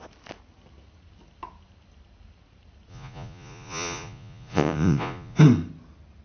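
A person clearing their throat, two short rough bursts near the end, the second louder, after a few faint clicks.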